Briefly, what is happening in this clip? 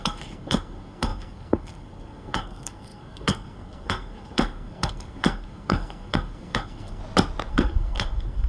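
A hatchet hewing a split nectarine billet on a wooden chopping block.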